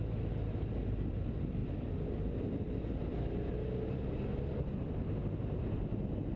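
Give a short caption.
BMW F650GS motorcycle engine under way with heavy wind rushing over the camera microphone.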